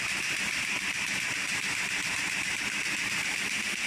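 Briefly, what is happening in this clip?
Manzoni Seriana 31 paper bag-making machine running at speed, its bag-forming mechanism giving a rapid, steady clatter.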